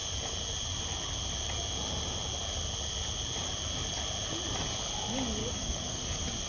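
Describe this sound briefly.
Steady shrill chorus of insects, a high band with a lower band beneath it, over a low rumble.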